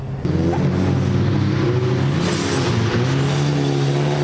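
Turbocharged 1.8-litre Mazda BP four-cylinder engine of an Exocet track car, running hard under acceleration. The engine note jumps up sharply about half a second in, then dips and climbs again about halfway through.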